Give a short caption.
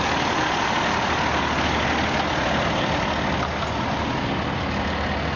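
Fire trucks' engines running and pulling away, with heavy engine and road noise.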